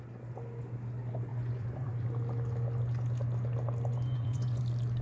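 Water pouring steadily into a pot, with a steady low hum beneath it and a few light clinks. It grows louder over the first couple of seconds.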